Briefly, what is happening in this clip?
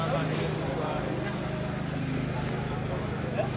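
Busy street ambience: chatter of passers-by over a steady low engine hum.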